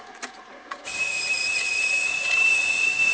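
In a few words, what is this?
rotary tool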